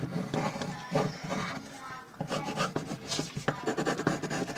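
Pencil scratching on paper in quick, irregular strokes while drawing.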